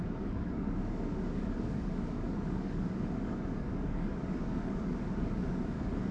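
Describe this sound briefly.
Automatic car wash machinery heard from inside a car's cabin: a steady low running noise that grows louder as the car moves into the tunnel.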